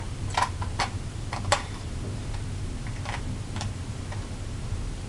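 Scattered small, sharp clicks of a precision screwdriver and tiny laptop case screws being worked and handled, coming irregularly a few at a time, over a faint steady low hum.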